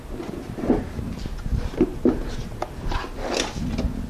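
Plastic compressor housing being handled and fitted together: several light knocks and clatters, with a stretch of plastic rubbing and scraping on plastic about three seconds in.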